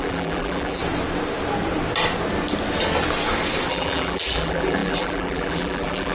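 Steel ladle stirring vermicelli into milk in a steel pot, knocking against the pot: two sharp metal clinks about two seconds apart, the second louder, with lighter taps between.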